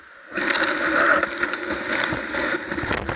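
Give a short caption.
Gutter vacuum running with a steady whine, its pole-mounted nozzle knocking against the gutter a few times.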